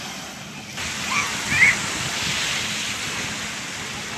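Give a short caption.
Lakeshore ambience: steady wind on the microphone and lake water, with faint distant voices of bathers.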